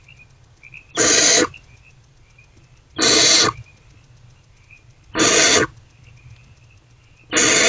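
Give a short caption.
Barn owlets giving short, raspy hissing calls: the 'snoring' food-begging call of barn owl chicks.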